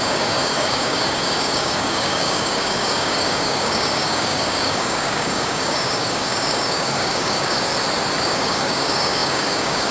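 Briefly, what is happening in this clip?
Crickets chirping steadily over an even background hiss.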